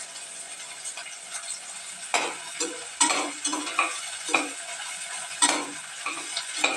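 Chopped onions and green chillies sizzling steadily in oil in a stainless steel pot. From about two seconds in, a slotted steel spoon stirs them, knocking and scraping against the pot about a dozen times with a ringing metallic sound.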